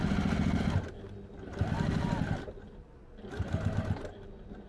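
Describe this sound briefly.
Electric sewing machine stitching a quarter-inch seam through several layers of fabric, running in about five short bursts with brief stops between them, as the seam is back tacked and sewn.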